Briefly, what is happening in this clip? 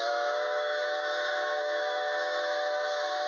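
Steam locomotive's chime whistle blowing four blasts, long, long, short, long.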